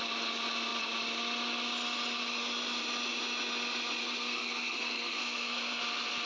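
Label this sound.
blender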